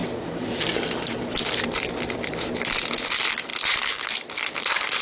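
Foil wrapper of a baseball card pack crinkling and crackling as it is torn open by hand, the rustling growing denser and louder from about three seconds in.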